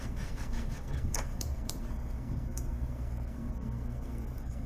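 Computer mouse sliding across a desk or mousepad while erasing in an image editor, with four short clicks between about one and two and a half seconds in, over a steady low hum.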